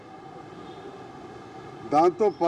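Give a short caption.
A man's speech.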